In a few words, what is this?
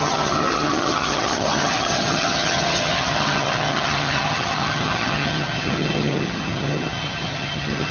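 jet engine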